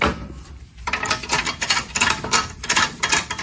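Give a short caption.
Talaria Sting electric dirt bike's gearbox case being jostled free of the motor and frame.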